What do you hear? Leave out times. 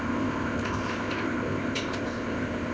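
Knife slicing cooked meat on a wooden cutting board: scattered light taps and clicks of the blade against the board.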